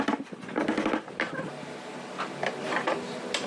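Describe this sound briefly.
Repeated runs of rapid sharp knocks on wood, with pauses between them, as glued wooden joints are knocked together.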